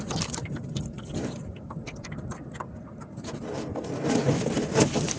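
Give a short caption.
Fishing net and plastic sheeting being handled by hand.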